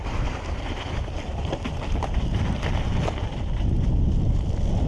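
Mountain bike rolling downhill over a snowy trail: tyres on snow with the bike rattling and a few sharp knocks over bumps, under a rumble of wind on the microphone that grows louder as speed builds.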